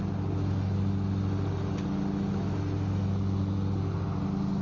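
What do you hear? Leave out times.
Riding lawn mower's engine running with the cutting deck engaged, mowing up leaves and blowing them out the discharge chute into a tarp bag.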